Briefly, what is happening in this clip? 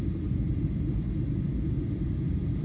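Steady low rumble inside the cabin of a Boeing 737-800 in flight: its CFM56-7B jet engines and the airflow over the fuselage, heard as an even drone.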